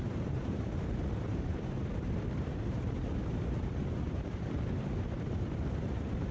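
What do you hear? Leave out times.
Single-engine high-wing light airplane's piston engine and propeller running steadily at climb power just after takeoff, with a deep drone and wind rushing over a camera mounted outside on the airframe.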